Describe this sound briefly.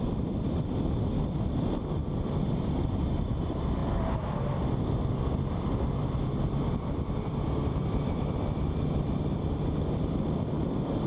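Motorcycle engine running at highway speed under heavy wind rush on the helmet camera's microphone.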